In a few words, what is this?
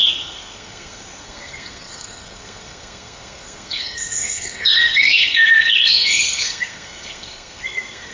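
bird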